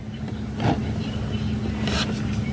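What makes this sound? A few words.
camera handling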